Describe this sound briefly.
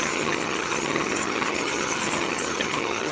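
Breville electric hand mixer running steadily, its beaters whipping a thick egg-and-sugar batter in a stainless steel bowl.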